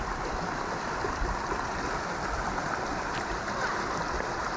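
Shallow rocky stream flowing steadily, with light water sloshing as a hand and a dip net stir the shallows.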